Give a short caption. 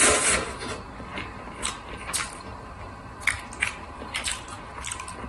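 Close-up mouth sounds of someone chewing spicy stir-fried instant noodles: wet smacks and small clicks scattered throughout.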